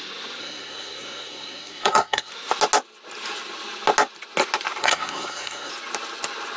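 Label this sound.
mallet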